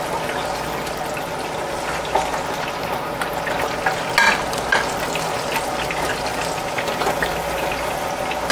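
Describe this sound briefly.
Hot oil sizzling steadily in an electric deep fryer.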